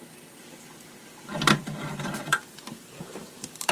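Metal handling noises from a Wilesco D5 toy steam engine: its solid-fuel burner tray is slid out of the firebox with a short scraping rub about one and a half seconds in, then a couple of sharp metallic clicks near the end.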